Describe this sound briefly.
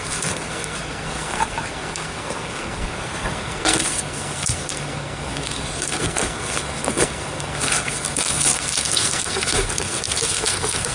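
Wooden poles and sticks being handled and set in place: irregular rustling and scraping of bark and forest-floor debris, with scattered light wooden knocks and crackles.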